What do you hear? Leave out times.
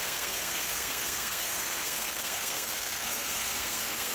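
Steady rain falling, an even hiss with scattered drop ticks.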